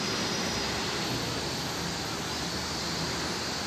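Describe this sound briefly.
Steady city street ambience: continuous traffic noise from a busy avenue with a low engine hum underneath.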